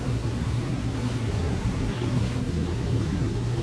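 Steady low rush of blizzard wind, even throughout, with no thunder clap.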